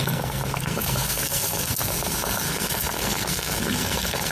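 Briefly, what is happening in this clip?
Masala vadas (chana dal fritters) deep-frying in hot oil: faint, steady sizzling and fine crackling of the bubbling oil.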